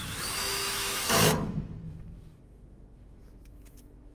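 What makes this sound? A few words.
cordless drill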